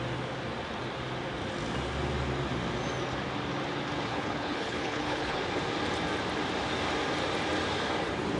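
City street traffic: a steady rumble of passing vehicles, with a low engine hum that swells and fades.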